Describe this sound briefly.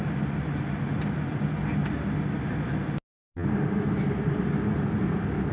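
Steady low rumble of engine and airframe noise heard inside a Boeing 787 cabin as the airliner taxis.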